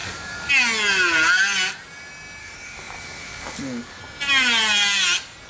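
Dremel Stylo pen-style rotary tool carving into a wooden bowl rim: the motor's whine sags in pitch and climbs back each time the bit bites into the wood, three cuts in all. For a couple of seconds in the middle it spins freely at a steady, quieter pitch.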